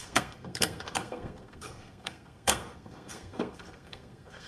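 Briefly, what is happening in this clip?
Metal parts of a small-engine centrifugal clutch clicking and clinking as they are handled and pulled apart by hand: a string of separate sharp clicks and light clanks.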